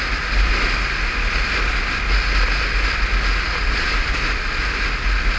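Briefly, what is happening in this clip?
Motorcycle riding at road speed: heavy wind rumble on a helmet-mounted microphone, with the bike's engine running steadily underneath.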